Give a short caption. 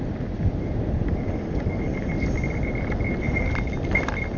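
Mountain bike rolling fast down a dry dirt trail: steady tyre rumble and crunch on the dirt, with the bike rattling over bumps and wind buffeting the helmet-mounted camera. A faint steady high whine sits under the rumble.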